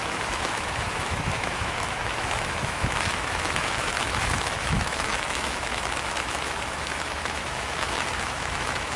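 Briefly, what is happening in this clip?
Steady hiss of rain.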